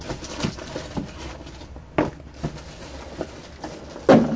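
Light handling noise from a trading card and its plastic sleeve: faint scattered rustles and small taps, with a sharper click about two seconds in and one louder knock about four seconds in.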